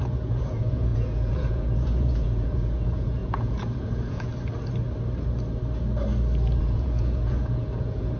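Steady low rumble of a shop's background noise, with a faint steady hum above it and a faint click about three seconds in.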